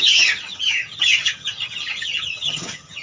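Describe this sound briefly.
A flock of young kampung (Indonesian native) chickens clucking and calling continuously, with a few louder calls now and then.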